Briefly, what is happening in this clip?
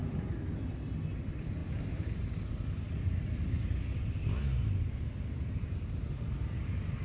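A procession of motorcycles riding slowly past one after another, their engines running in a continuous low drone, with the pitch rising and falling as individual bikes go by.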